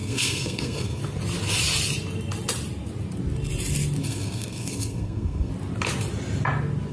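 A spoon clicking a few times against a steel tiffin box, with soft rustling of salt and sugar being sprinkled from it onto a wet prawn marinade.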